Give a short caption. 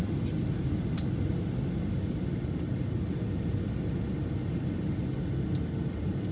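Steady low roar of a jet airliner's engines and rushing air, heard inside the passenger cabin on the landing approach.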